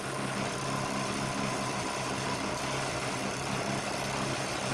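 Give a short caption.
Drill press running steadily with a cutting bit side-milling a slot along a cardboard rocket body tube: a constant motor hum under the hiss of the bit cutting through the cardboard.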